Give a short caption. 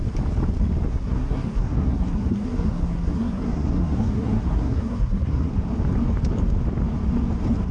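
Wind rushing and buffeting over the microphone of a camera on a moving bicycle at racing speed, a loud, steady low rumble.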